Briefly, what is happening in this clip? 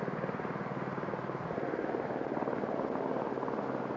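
Jet engines of a Boeing 737-800 airliner (CFM56 turbofans) running at low power as it rolls and taxis after landing.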